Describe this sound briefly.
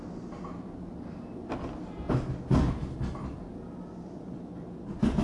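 Nagano Electric Railway 3500 series electric train standing at a station, with a steady low hum from its equipment.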